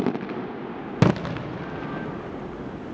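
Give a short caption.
Aerial fireworks bursting overhead: well over a dozen sharp, loud bangs at irregular intervals, each trailing off in an echo.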